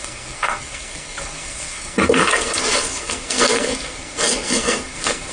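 Small scrap-metal lathe sculpture handled on a wooden bench: a sharp metal knock about two seconds in, then scattered light clinks and knocks as it is moved.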